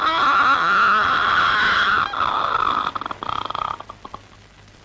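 A man imitating a door creaking open with his voice: one long, high, wavering creak that breaks into a rapid stutter about three seconds in and stops about a second later.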